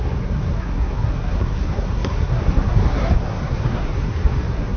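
Wind buffeting the camera microphone: a loud, uneven low rumble with a few faint ticks.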